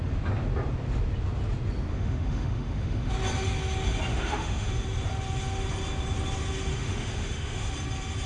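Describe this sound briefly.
Container freight train's wagons rolling past on the track, a steady heavy low rumble.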